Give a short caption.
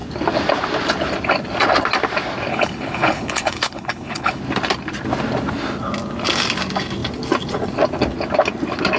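Close-up eating sounds of birria tacos being bitten and chewed.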